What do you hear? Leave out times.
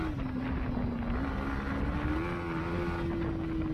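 Yamaha MT-15 motorcycle's 155 cc single-cylinder engine running under way, its pitch rising and falling as the throttle is opened and eased, with wind noise on the microphone.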